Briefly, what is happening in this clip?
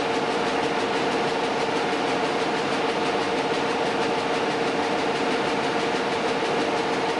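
Rotary newspaper printing press running at a steady speed: a constant mechanical drone with a few steady hum tones and no change in pace.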